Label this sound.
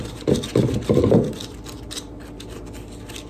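plastic handling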